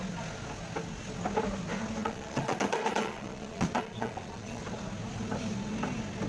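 Small metal crimp lugs on wire ends clicking against each other and the panel's metal as they are handled: a quick run of about six sharp clicks about two and a half seconds in, then two more a second later, over a steady low hum.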